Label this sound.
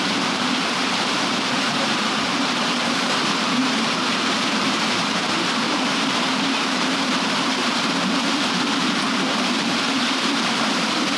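rushing water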